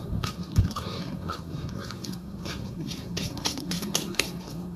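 A person chewing and biting pizza with a full mouth: wet chewing with many small, irregular crunchy clicks. A faint steady hum runs underneath.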